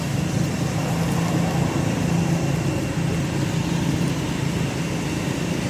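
Steady low hum of vehicle engines and road traffic, even throughout with no distinct events.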